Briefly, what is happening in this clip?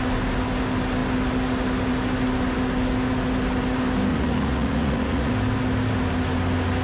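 Heavy diesel engines of a Roadtec asphalt paving machine and a dump truck running steadily as the truck unloads asphalt into the machine.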